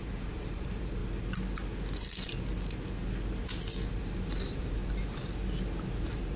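Small meal noises of food and tableware: a few sharp clicks, then a short crunchy rustle about one and a half seconds in, over a steady low hum.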